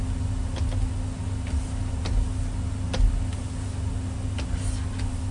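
Computer mouse clicking lightly, about six irregular clicks while deformer points are placed, over a low steady electrical hum.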